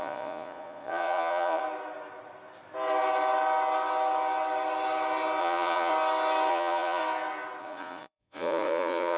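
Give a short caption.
Train horn sounding a chord of several tones in long blasts.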